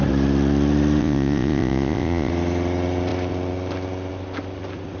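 Police motorcycle engine pulling away, its pitch rising slightly as it gathers speed and the sound fading steadily into the distance.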